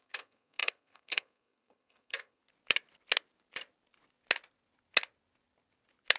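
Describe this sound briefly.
Hand cutters and pliers snapping through the copper conductors of electrical cables as they are cut and stripped at flush wall boxes.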